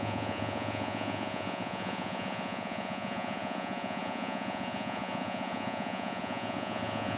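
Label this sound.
diesel engine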